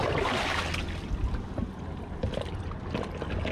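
Sea water washing and gurgling against shoreline rocks, loudest in the first second, with a few sharp knocks over a steady low rumble.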